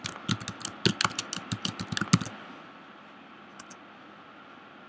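Typing on a computer keyboard: a quick run of keystrokes for about two and a half seconds, then a faint double click about a second later.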